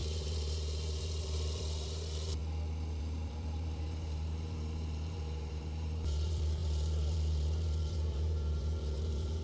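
Engine of the building-moving rig running steadily at low speed, a deep even hum as it hauls the brick building on multi-axle hydraulic dollies. The higher part of the sound changes abruptly about two and a half seconds in and again about six seconds in.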